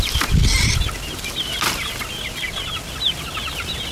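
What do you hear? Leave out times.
A flock of chickens clucking and calling, many short high calls one after another.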